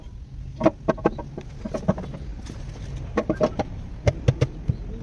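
A chicken clucking in short, sharp, irregular runs.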